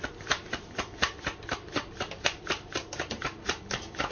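A tarot deck being shuffled by hand: a quick run of crisp card snaps, about five or six a second, with two louder ones shortly before the shuffling stops.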